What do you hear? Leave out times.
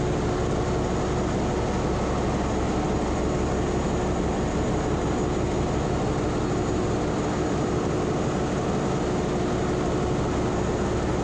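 HiMSEN marine diesel generator engine, freshly started, running at 720 rpm with no load, heard close up in the engine room as a steady drone with a steady tone through it.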